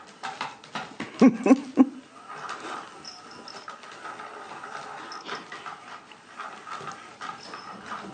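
Ragdoll kittens playing: claws scrabbling and scampering, with many small clicks and scratches, and three short loud cries close together about one and a half seconds in.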